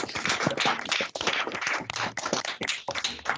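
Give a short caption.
Applause heard over a video call.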